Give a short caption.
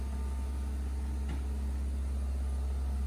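Hitachi EX120 hydraulic excavator working: its diesel engine runs steadily, with a whine that comes and goes as the boom and bucket move, and a few short knocks as the bucket digs, lifts and dumps soil.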